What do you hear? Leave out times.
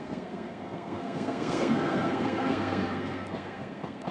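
Greater Anglia passenger coaches rolling past close by, a steady rumble and clatter of wheels on rail with a few short wheel squeals.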